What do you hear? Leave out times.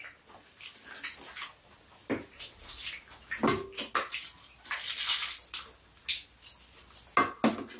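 Two people eating: slurping japchae noodles and chewing, with metal chopsticks and spoons clicking and scraping against bowls and a metal tray.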